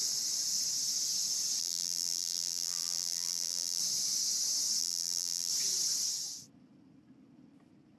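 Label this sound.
cicada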